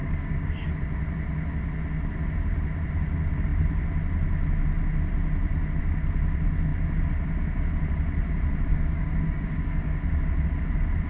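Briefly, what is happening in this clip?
Pilot boat's engines running steadily, heard from inside the wheelhouse, growing louder as the boat gathers speed.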